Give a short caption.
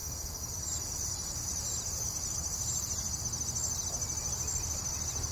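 Outdoor ambience: insects trilling steadily in a fast, even pulse over a low rumble.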